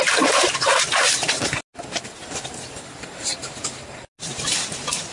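Hands splashing and scrubbing in shallow stream water for about two seconds, then it cuts off suddenly; the rest is much quieter, with a few faint scattered ticks and rustles.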